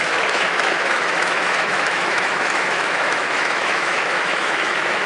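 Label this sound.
applause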